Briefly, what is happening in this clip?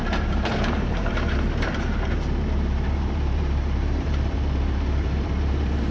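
Peterbilt 520 garbage truck's engine running with a steady low rumble while its McNeilus AutoReach automated arm lifts and empties a trash cart, with several sharp clunks and bangs from the cart and arm.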